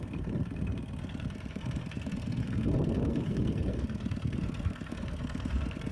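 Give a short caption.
Kubota ZT155 walking tractor's single-cylinder diesel engine chugging steadily under the load of a trailer of rice sacks.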